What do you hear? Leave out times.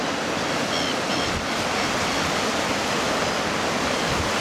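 Surf washing over a rocky shore, a steady rushing noise throughout.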